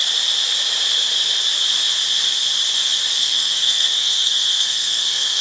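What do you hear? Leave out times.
Steady, high-pitched drone of a chorus of insects.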